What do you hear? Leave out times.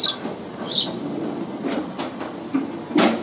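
Small birds chirping.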